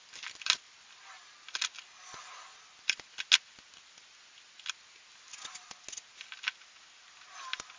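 Scattered light clicks and taps of hands handling a cordless drill and small fittings on a wooden table top, with a sharper knock about three and a half seconds in.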